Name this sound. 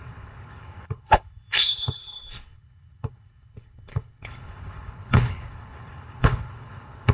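knocks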